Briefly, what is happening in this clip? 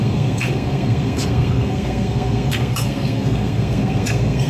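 Spoon and fork clicking and scraping on a ceramic plate during a meal, in scattered short taps over a steady low hum.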